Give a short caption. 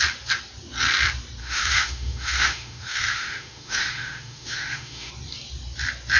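Merkur 34C double-edge safety razor with a Voskhod blade cutting two days' stubble through lather.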